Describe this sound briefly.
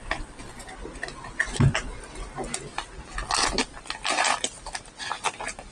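Drone accessories and packaging being handled during unboxing: irregular small clicks, taps and rustles.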